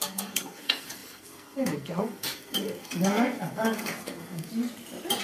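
Cutlery clinking and scraping on plates at a crowded dinner table, a steady scatter of small clicks. Voices talk in the background from about two seconds in.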